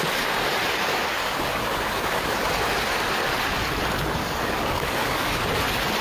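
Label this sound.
waves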